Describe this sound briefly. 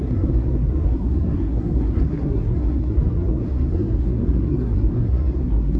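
Airbus A320 cabin noise on approach, heard inside the cabin by the wing: a steady, even rumble of the engines and airflow, heaviest in the low end.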